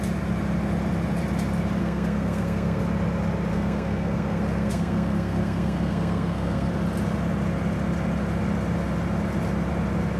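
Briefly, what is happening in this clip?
Heavy engine of the tree crew's equipment running at a steady speed: a constant low drone that does not rise or fall, with a few faint ticks over it.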